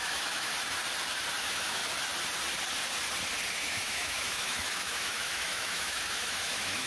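Steady rushing hiss of falling water from a small woodland waterfall.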